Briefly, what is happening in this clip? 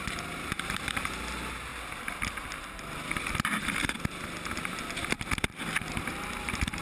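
Go-kart driven on track, heard onboard: the kart's motor rising and falling in pitch through the corners under constant wind buffeting and rattling knocks on the microphone.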